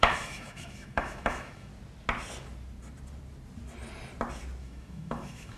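Chalk on a blackboard: a few short, sharp strokes and taps as a box and lines are drawn, most of them in the first two seconds or so, with fainter ones later.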